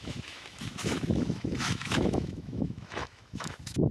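Footsteps and rustling, with irregular bumps from the camera being handled close to the microphone.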